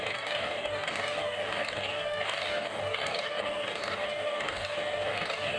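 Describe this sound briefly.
Lubricant wear-test machine running under load: its electric motor turns a metal ring that rubs against a test block lubricated with oil and Metabond, making a steady rubbing, scraping noise with a steady tone over it.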